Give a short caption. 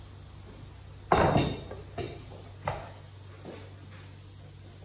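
A few sharp knocks of a knife and wooden cutting board on a table as a lemon is cut.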